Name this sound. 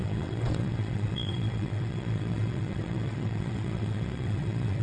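rumble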